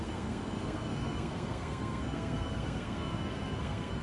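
Steady rumble and hum of an E531-series electric train at a station platform, with a faint steady high whine over it.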